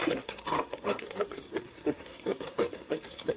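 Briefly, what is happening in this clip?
Close-up chewing of crunchy, crumbly food: dense, continuous crackling crunches with mouth sounds.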